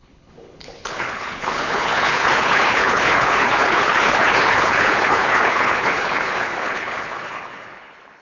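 Concert audience applauding. The clapping starts about a second in, swells, then fades away near the end.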